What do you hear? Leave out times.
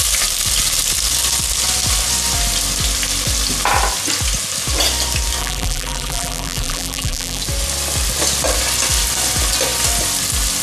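Chopped onions sizzling in hot oil in a stainless steel pot: a loud hiss as they hit the oil that slowly dies down, with a few sharp metal clinks of a stirring skimmer against the pot.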